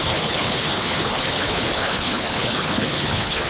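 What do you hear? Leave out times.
Rice-paddy field ambience: a steady high hiss, with short bursts of rapid high chirring that come and go.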